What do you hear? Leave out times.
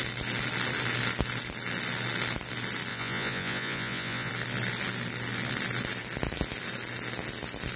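MIG (GMAW) welding arc on steel square tubing, run with 0.035 ER70S-6 wire.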